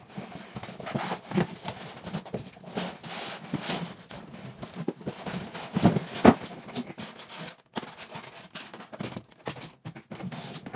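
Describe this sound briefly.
A large cardboard box being handled and its lid opened: irregular scraping and rustling with sharp clicks and knocks.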